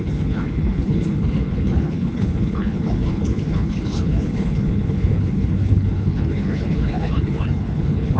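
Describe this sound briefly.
Cabin noise of a WestJet Boeing 737 taxiing.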